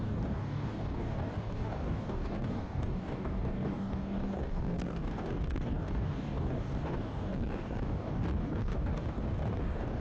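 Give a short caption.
Motorcycle engines running at road speed under heavy wind noise on the microphone.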